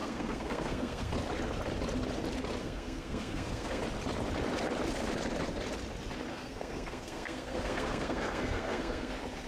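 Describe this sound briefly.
Steady wind rush on the microphone while a mountain bike rolls fast down a dirt trail, with the tyres rumbling over the dirt.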